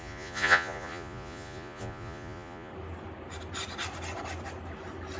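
Paper handled with a sharp crackle about half a second in, then, from just past the middle, the tip of a liquid glue bottle rubbed back and forth across the back of a sheet of patterned paper in short, scratchy strokes.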